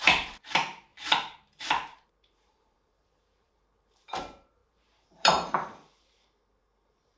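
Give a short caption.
Kitchen handling sounds with silence between them.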